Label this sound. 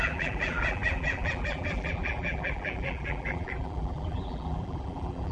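waterfowl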